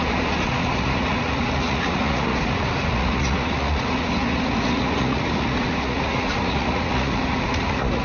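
Steady traffic-like background noise with a low hum, with a few faint clicks of the manual gearbox's steel gears and shaft being handled. Near the end comes one sharp metal knock.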